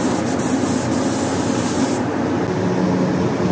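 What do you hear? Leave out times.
Air spray gun hissing as paint is sprayed onto a car's bumper, over a steady low machine hum.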